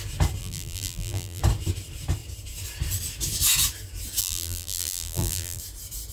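Victorinox Chinese cleaver's steel blade rubbed back and forth almost flat on a sharpening plate with almost no pressure, thinning the blade behind the edge. Faint, irregular scraping strokes, a few sharper and hissier ones in the middle.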